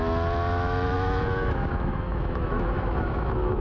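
Yamaha R1 inline-four sportbike engine, recorded onboard, pulling hard with its pitch rising. About two seconds in it drops off as the throttle closes for braking and a downshift.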